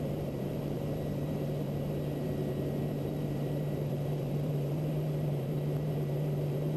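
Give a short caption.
Cockpit drone of a Navy C-2A Greyhound's twin Allison T56 turboprop engines and propellers in flight: a loud, steady hum carried by one strong low tone, unchanging throughout.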